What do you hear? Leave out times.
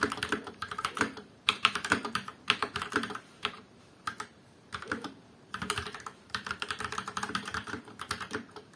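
Typing on an Akko 3087 V2 Horizon mechanical keyboard with linear Akko Pink switches and PBT keycaps: quick runs of key clacks broken by short pauses.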